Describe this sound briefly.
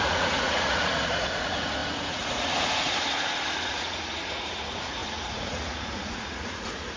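Diesel railcar running past and pulling away.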